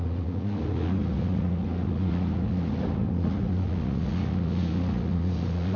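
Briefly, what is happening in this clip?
Jet ski engine running steadily at cruising speed.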